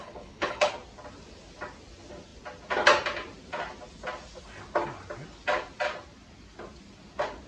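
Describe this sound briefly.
A 1968 Firebird's steel front coil spring knocking and clunking against the lower control arm and spring seat as it is worked into place by hand: a dozen or so short, irregular knocks.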